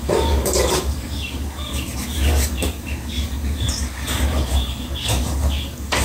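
Small kitchen knife slicing a tomato and tapping a cutting board in scattered knocks, the loudest right at the start, with small birds chirping in the background.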